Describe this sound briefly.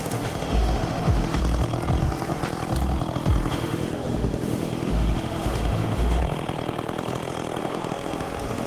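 Chainsaw running and cutting through tree limbs, held at high revs.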